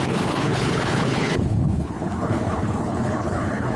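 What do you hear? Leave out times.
Wind rumbling and buffeting on the camera microphone outdoors: an uneven low rumble that swells irregularly.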